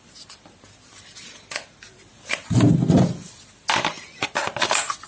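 Hard plastic clicks and rattles of an 18 V Makita-type battery pack being handled and slid onto a cordless impact wrench, with a dull scrape about two and a half seconds in and a loud sharp click near the end as the battery latches in.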